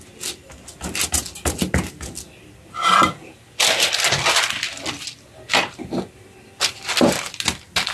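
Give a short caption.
Baking paper crinkling and rustling as cookie dough is rolled out on it with a wooden rolling pin and pressed by hand, in irregular bursts.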